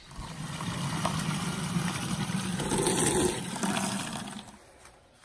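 Water pouring into a plastic watering can, filling it. The sound starts just after the beginning, holds steady and fairly loud, then dies away about five seconds in.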